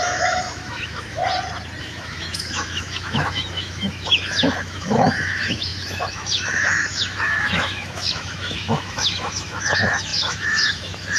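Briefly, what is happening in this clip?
Birds chirping and calling, with many short repeated notes.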